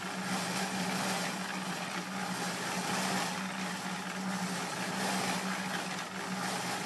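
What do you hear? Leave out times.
Small tilting-drum mortar mixer running.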